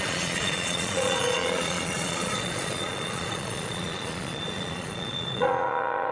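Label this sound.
freight train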